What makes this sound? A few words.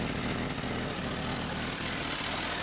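motorcycle engine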